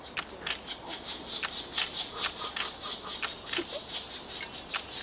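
Pileated woodpecker nestlings begging to be fed as the parent arrives: a rhythmic chorus of high, hissing calls, about five a second, with a few sharp ticks among them.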